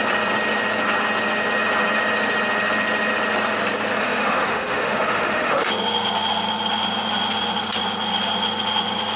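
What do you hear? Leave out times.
Metal lathe running at slow speed with an out-of-balance, off-centre disc in a four-jaw chuck while a 9/16 inch twist drill is fed into it, a steady running whirr.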